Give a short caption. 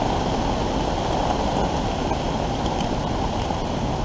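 Steady wind and rain noise outdoors, a constant rushing hiss with wind buffeting the microphone.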